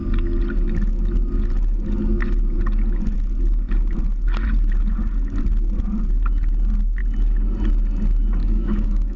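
Water rushing and splashing against the hull of a small rotor-sail catamaran under way, over a steady low rumble. A faint steady hum sits underneath, with scattered small splashes.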